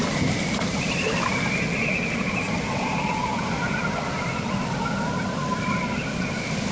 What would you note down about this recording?
stormy late afternoon, wind whistles through the rigging of ships, the city, the country & me: june 13, 2015